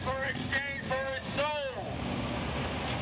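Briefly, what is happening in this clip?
Passing street traffic, cars and motorcycles, heard from the curb as a steady engine and road noise.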